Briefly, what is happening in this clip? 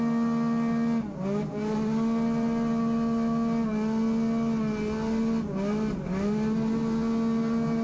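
Arctic Cat Wildcat XX race UTV's engine running hard at high, nearly constant revs, heard from inside the cockpit. The revs dip briefly a few times.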